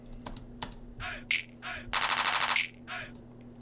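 Sampled drum-machine clap played back as a rapid roll in a fast, even run of under a second, about two seconds in, after a few single sharp hits. Every clap hits at the same full velocity, so the roll sounds stiff and harsh.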